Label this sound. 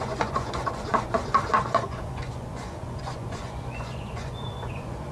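paint stirring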